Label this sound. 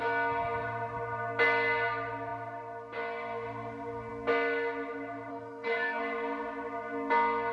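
church bell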